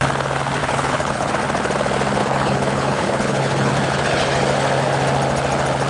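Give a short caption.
Aircraft engine running steadily: a loud, low drone with a strong steady hum.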